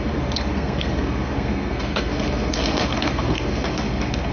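Cheese popcorn being chewed with the mouth closed, giving irregular small crunches and clicks. She finds it very dry and stale. A steady low hum runs underneath.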